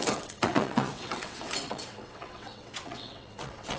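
Plastic bumper trim and clips being handled and worked loose on a car's front end: a loud knock at the start, a cluster of clicks and clatters about a second in, then lighter scattered clicks, over a steady low hum.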